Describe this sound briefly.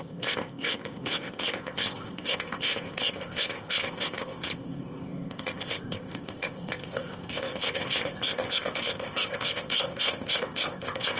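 Hand socket ratchet clicking in quick runs of strokes as a nut is backed off.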